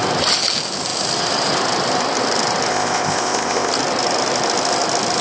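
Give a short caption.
Small fishing boat's engine running steadily as the boat motors along, under a constant rush of water and wind noise.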